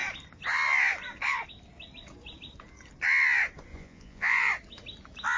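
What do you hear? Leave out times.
A flock of house crows cawing, short harsh calls following one another in quick succession, several birds at once and sometimes overlapping, with a few brief lulls.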